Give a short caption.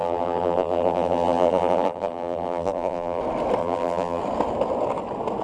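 Skateboard wheels rolling on smooth concrete, a steady rushing rumble.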